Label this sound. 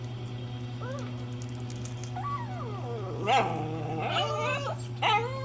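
dog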